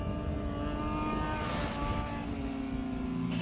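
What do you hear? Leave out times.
Motorcycle engines revving, cut between several stunt clips. First a cruiser revs hard in a burnout, its spinning rear tyre adding a loud hiss.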